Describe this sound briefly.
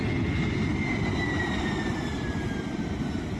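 Boeing 767-300 freighter's twin turbofan jet engines at high power, moving past.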